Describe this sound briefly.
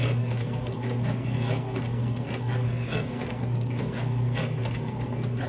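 Atlas metal shaper running a cut: a steady motor hum under a regular clatter as the ram strokes back and forth and the feed ratchet clicks the table over each stroke.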